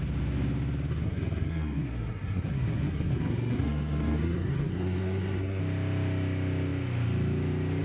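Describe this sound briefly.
Old car's petrol engine running and being revved while its battery charge is checked.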